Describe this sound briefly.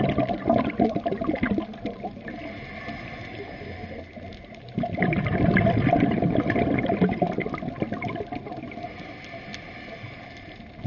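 Scuba diver breathing through a regulator, heard underwater.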